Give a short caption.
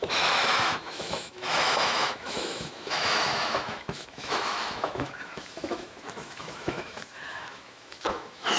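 Balloons being blown up by mouth.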